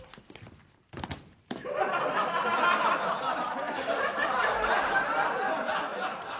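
A crowd laughing, a sitcom audience laugh track: it swells up after a short lull about two seconds in and keeps going.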